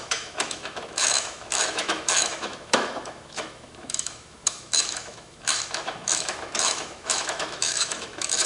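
Hand ratchet with a 12 mm socket clicking in quick runs as it backs out a 12 mm bolt, the pawl ticking on each return stroke, with a quieter pause around the middle.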